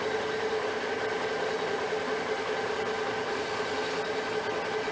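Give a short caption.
Metal lathe running steadily under power, its motor and gearing giving a steady whine over a mechanical rumble as the chuck spins the steel workpiece.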